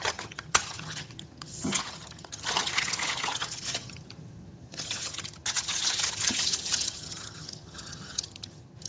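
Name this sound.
plastic bag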